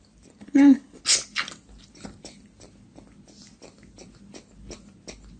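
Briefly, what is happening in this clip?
Baby monkey sucking milk from a feeding bottle.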